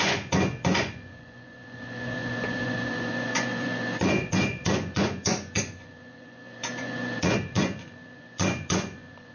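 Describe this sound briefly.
Small hammer striking the cut-off handle of a silverware spoon, bending it into a small S shape because the handle is too thick to bend by hand. The strikes are sharp and metallic and come in quick runs of five to ten, with short pauses between runs.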